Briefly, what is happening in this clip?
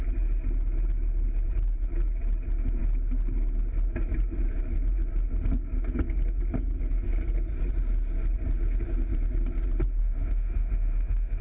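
Polaris RZR side-by-side's engine running as it drives a bumpy dirt trail, heard from a camera mounted on the vehicle, with a deep steady rumble and rattles.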